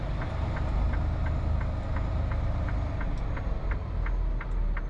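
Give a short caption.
Semi truck's diesel engine running at low speed, heard from inside the cab.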